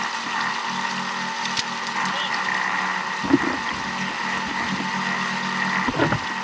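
Shallow stream rushing over rocks, a steady hiss, with a couple of short knocks near the middle.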